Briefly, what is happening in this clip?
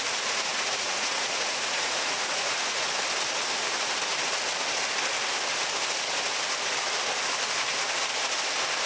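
Artificial waterfall pouring into a shallow pool, a steady splashing rush of falling water.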